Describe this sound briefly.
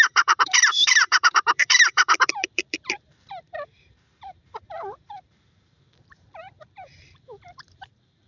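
Grey francolin calling: two long bouts of loud, rapid, repeated shrill notes with a short break between them.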